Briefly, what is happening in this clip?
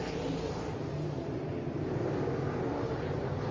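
Super Stock dirt-track race cars running at racing speed, a pack of engines making a steady loud drone.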